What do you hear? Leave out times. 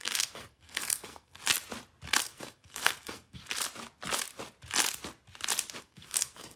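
Hands squeezing, stretching and kneading airy, bubble-filled slime, giving off rapid sticky crackles and pops as the trapped air pockets burst.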